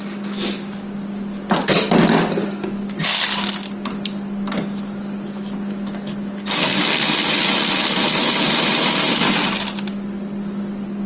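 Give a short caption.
Metal hand tools clinking and scraping in an engine bay over a steady low hum.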